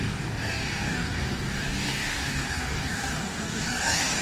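GEPRC CineLog35 cinewhoop drone flying, the whine of its motors and ducted propellers wavering up and down in pitch with the throttle, growing louder near the end.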